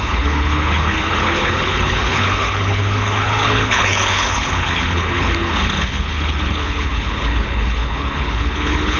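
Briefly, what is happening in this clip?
Street stock Camaro's V8 engine at racing speed, heard from inside the car.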